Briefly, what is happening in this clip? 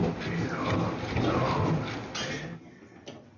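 Aluminium cookware clanking.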